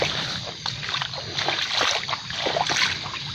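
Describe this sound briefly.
Footsteps on wet grass, mud and fallen leaves, with uneven steps and rustles and a few soft squelches.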